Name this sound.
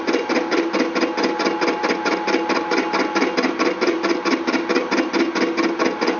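milling machine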